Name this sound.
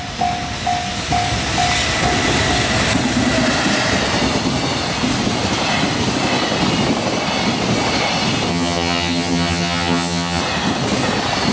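freight train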